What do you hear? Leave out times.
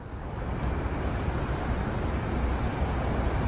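Night ambience.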